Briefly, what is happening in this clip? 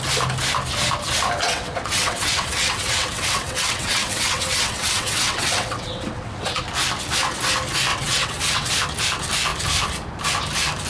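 Trigger spray bottle squirting all-purpose cleaner onto and behind a car wheel rim.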